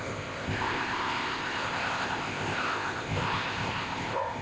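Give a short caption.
Vintage Ski-Doo TNT snowmobile's two-stroke engine running at a steady idle.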